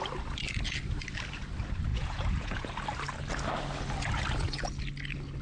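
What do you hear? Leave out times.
Loose seashells crunching and clinking in irregular strokes, over a low steady hum.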